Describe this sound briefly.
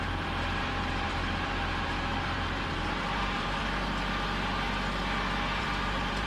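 Kubota compact tractor's diesel engine running steadily as the tractor is driven.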